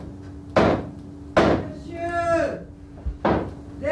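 Heavy wooden knocks, evenly spaced about one a second and ringing out after each blow: three in the first two seconds and another about three and a half seconds in. A brief voice sound falls between them.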